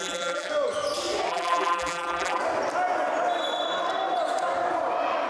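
Echoing gym ambience of a basketball game: indistinct overlapping voices of players and spectators, with a basketball bouncing on the hardwood court.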